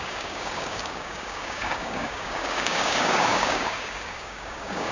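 Baltic Sea surf washing onto the beach: a steady rushing hiss that swells with a wave about three seconds in, fades, and builds again near the end, with some wind on the microphone.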